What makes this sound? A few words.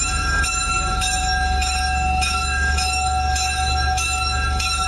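train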